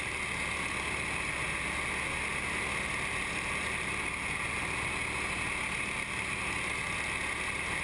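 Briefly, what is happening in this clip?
Aerobatic trainer's nine-cylinder radial engine droning steadily in flight, heard from inside the closed cockpit canopy.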